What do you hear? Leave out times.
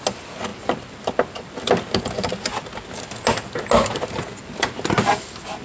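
Irregular small clicks and taps of hands working inside an open desktop PC case, handling cables and parts.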